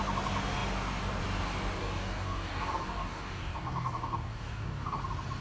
Zuoying, Kaohsiung - bird and Traffic
In the park, bird and Traffic Noise, Rode NT4+Zoom H4n